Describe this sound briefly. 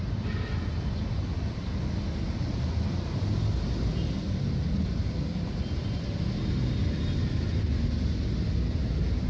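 Road traffic rumbling steadily.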